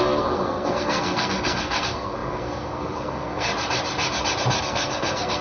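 Graphite pencil shading on drawing paper: faint, repeated scratchy strokes.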